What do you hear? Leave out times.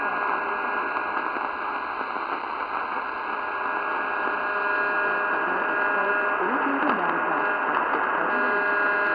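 Tecsun PL-450 portable radio tuned to about 209 kHz on longwave, playing a weak, noisy AM signal through its speaker: steady hiss with several faint steady whistle tones running through it.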